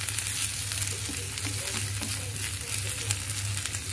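A stir-fry of green beans, fried tofu and chilli sizzling in a coated wok, stirred continuously with a wooden spatula that scrapes across the pan. A steady low hum runs underneath.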